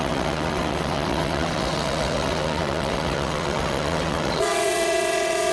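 Caltrain diesel locomotive No. 900, an EMD F40PH, running steadily close by with a low, pulsing engine note. About four and a half seconds in, a train horn sounds several notes at once and holds.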